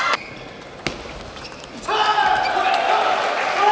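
A single sharp knock of a table tennis ball bouncing about a second in, between voices: a short call at the very start and a long, drawn-out call from about halfway on.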